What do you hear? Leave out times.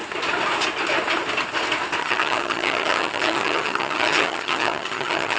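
Masala-coated sardines shallow-frying in hot oil: a steady, dense sizzle full of small crackles.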